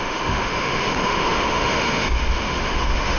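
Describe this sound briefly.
Rushing whitewater and waves splashing over a kayak's bow, picked up close to the water.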